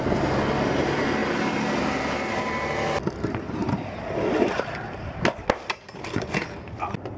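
A city transit bus's engine running close by, steady and loud, for about three seconds. Then a stunt scooter rolls on concrete, with several sharp clacks as its deck and wheels strike the ground.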